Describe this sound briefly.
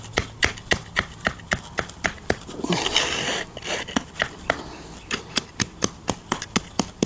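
Wooden hand float patting the damp surface of a dry-poured concrete slab.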